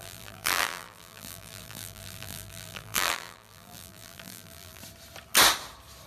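Homemade spark-ignited PVC toy gun going off three times, a sharp pop about every two and a half seconds, firing each time without a misfire.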